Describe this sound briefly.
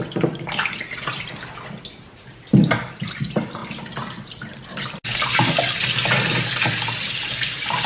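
Water splashing and sloshing in a kitchen sink as a vacuum's soft roller brush is washed and squeezed by hand, with a few loud splashes.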